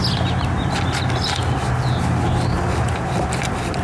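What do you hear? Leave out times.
Irregular small metallic clicks and light clatter of a socket wrench and fingers loosening and unscrewing a 10 mm nut, with its washers, from a bolt.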